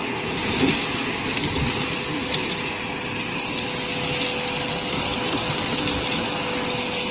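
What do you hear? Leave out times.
Vacuum cleaner running steadily through a bare hose wand on shag carpet, with a steady whine, as glitter, beads, rubber bands and coins crackle and click up the wand in frequent short ticks.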